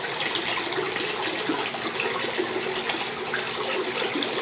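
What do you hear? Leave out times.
Tiered patio fountain running: water pouring steadily from its spouts into the basins below, a constant splashing trickle.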